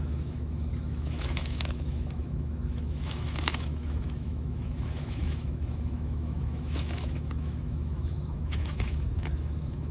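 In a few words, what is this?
tortoise eating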